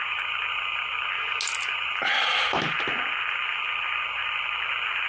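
Small plastic clicks and rubbing as a model locomotive's body is worked off its chassis by hand, with a short breath out a little over two seconds in.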